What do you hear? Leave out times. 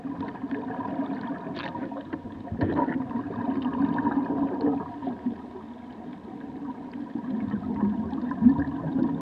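Muffled underwater sound through a waterproof camera housing: a steady low hum.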